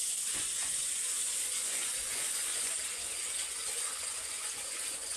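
Salted drinking water poured from a plastic bucket into a cow's tub: a steady splashing pour that starts just after the beginning and slowly tapers off.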